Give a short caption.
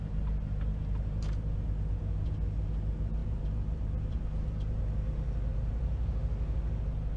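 Steady low rumble of a Volvo FH 460 truck heard from inside its cab while cruising on a motorway: the inline-six diesel and tyre/road noise run evenly, with a few faint clicks.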